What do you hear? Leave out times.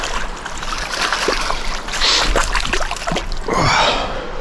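Landing a small hooked fish on a lure.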